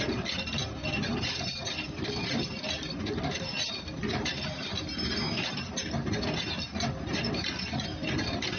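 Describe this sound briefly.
Automatic L-bolt (anchor bolt) bending machine running continuously: a dense, steady metallic clatter with constant clinking of steel rods and bent bolts knocking against each other.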